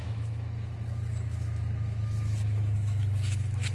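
A motor running steadily with a low, even hum, a few faint clicks near the end.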